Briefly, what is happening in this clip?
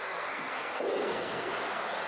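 Several electric off-road RC cars racing together, their motors whining in high pitches that rise and fall as they accelerate and brake, echoing in a large hall.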